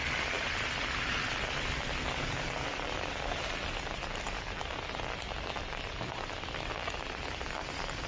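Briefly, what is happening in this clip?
Rain falling steadily, with many small drops ticking and pattering, over a low rumble.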